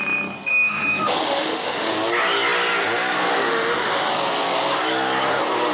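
Chainsaw running and revving in a film soundtrack. It comes in suddenly about a second in, after a steady high tone cuts off, and then runs loud and continuous with a wavering pitch.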